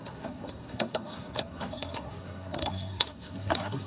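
Ratcheting wrench clicking in short, irregular strokes as the nut on a new front sway bar link is run down tight.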